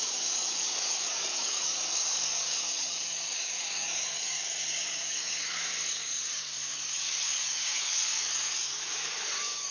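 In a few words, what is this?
tractor engine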